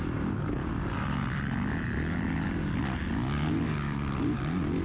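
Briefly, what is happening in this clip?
Motocross dirt bike engine racing under hard throttle, its pitch rising and falling over and over as the rider gets on and off the gas through the track's corners and jumps.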